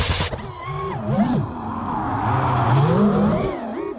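A sudden burst of loud hiss for about the first half-second, then a small go-kart engine revving, its pitch rising and falling again and again.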